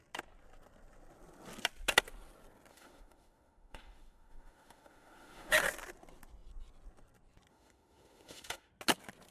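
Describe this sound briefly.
Skateboard riding recorded close up with a field recorder: wheels rolling over the park surface, broken by sharp clacks of tail pops, board slaps and landings. The sounds come in a string of short clips with brief pauses between them.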